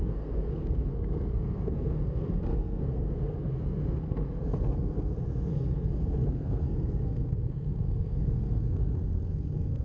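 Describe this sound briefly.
Steady rumble of wind over the microphone and tyre noise from a road bicycle ridden at time-trial speed, with a few faint ticks.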